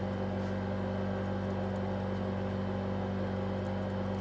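A steady motor hum, with a few faint snips of grooming shears trimming long dog coat.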